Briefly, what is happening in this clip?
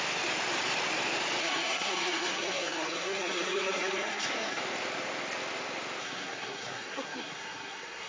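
Road traffic: trucks and other vehicles passing in a steady rush of noise, with horns honking a few times.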